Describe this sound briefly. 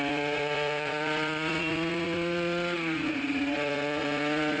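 Kawasaki KR150 single-cylinder two-stroke engine running hard on track, its pitch climbing through each gear and dropping suddenly at each shift, several times over.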